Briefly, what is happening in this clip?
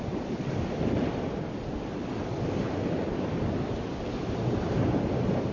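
Sea waves breaking and washing onto the shore.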